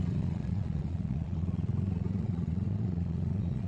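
A small motorcycle engine running close by, a steady low, rapid pulsing, over the general noise of street traffic.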